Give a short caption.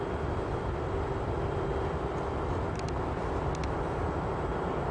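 Electric RC airplane's brushless motor, powered by a 3S LiPo, whining as the plane flies, slowly growing louder.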